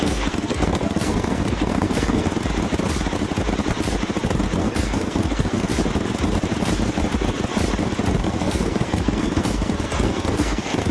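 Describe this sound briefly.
Fireworks display going off: a dense, unbroken crackle of many rapid small reports, like a fusillade.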